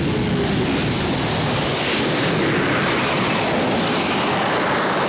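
Harrier jump jet's turbofan at full power as it takes off and climbs away: a loud, steady jet roar whose hiss swells about two seconds in and eases off near the end.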